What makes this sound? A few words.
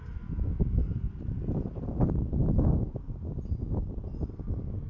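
wind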